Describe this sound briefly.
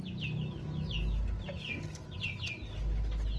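Chicks peeping: a steady run of short, high peeps, each falling in pitch, over a low rumble that comes and goes.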